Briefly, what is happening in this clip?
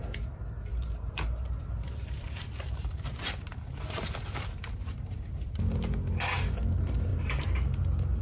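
Food-preparation handling noises.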